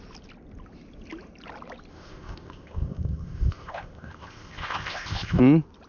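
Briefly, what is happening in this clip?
Shallow water sloshing and small splashes around a wading angler as he handles a rope fish stringer.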